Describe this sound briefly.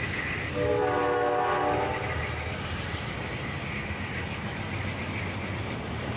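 Amtrak P42DC diesel locomotive pulling a departing passenger train away, its engine rumbling steadily as it recedes.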